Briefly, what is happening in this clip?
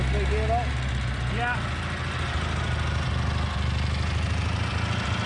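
1951 Douglas 90 Plus replica's 350cc flat-twin engine running, mostly at idle with the revs rising and falling now and then.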